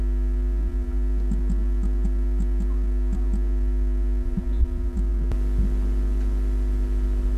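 Steady electrical mains hum on the recording, with a few faint mouse clicks and one short thump about four and a half seconds in.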